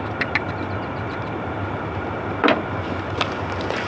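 Small clicks and taps from handling the parts of a portable espresso maker and its coffee-grinder vessel while ground coffee is tipped in, with one sharp knock about two and a half seconds in and a couple of lighter ticks near the end.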